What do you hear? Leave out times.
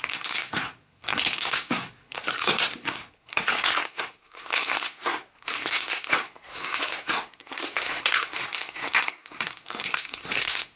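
Wet, sticky slime being worked.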